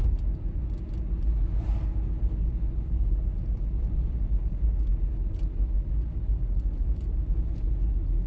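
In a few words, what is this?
car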